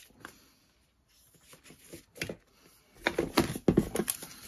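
Cardboard and paper packaging being handled: a few soft rustles, then from about three seconds in a run of louder rustling and scraping as items are lifted out of the box.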